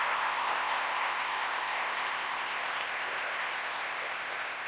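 Applause, a steady dense clatter of many hands that slowly fades out toward the end.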